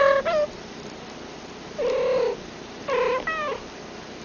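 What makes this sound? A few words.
cat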